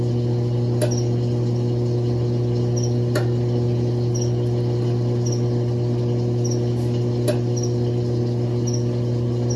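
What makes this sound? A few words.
washing machine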